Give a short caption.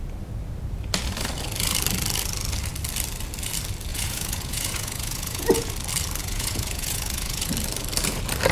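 Moving butterfly cat toy, its wings rustling and crinkling.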